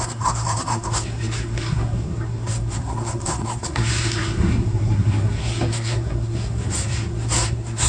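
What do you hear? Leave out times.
Pencil sketching on paper: faint, quick scratching strokes, in runs of short lines, over a steady low hum.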